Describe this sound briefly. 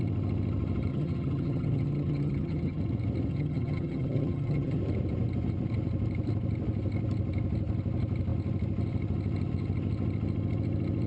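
Motorcycle engine running steadily at a slow cruise, heard close up from on board the bike, with other motorcycles running just ahead. The engine pitch shifts a little in places.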